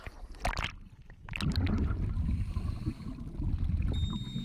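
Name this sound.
scuba regulator bubbles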